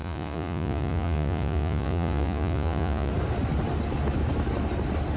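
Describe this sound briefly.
Side-by-side off-road vehicle driving on a dirt trail, heard from inside the open roll cage. The engine runs with a heavy low rumble of wind and ride noise, easing off briefly a few times.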